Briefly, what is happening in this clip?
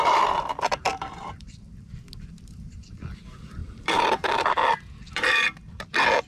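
Metal spatula scraping against the inside of a cast iron Dutch oven while scooping out food.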